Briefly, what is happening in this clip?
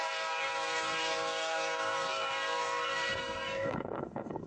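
Freight locomotive air horn on an approaching CN intermodal train.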